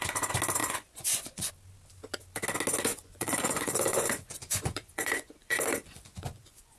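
A wood-carving gouge pushed by hand through teak, making a series of short cutting and scraping strokes. Each stroke is a quick run of tiny ticks as the edge shears the wood fibres, with brief gaps between strokes.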